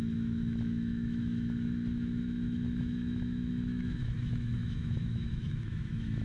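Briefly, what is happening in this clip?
Mutt Akita motorcycle engine running at a steady cruising pitch.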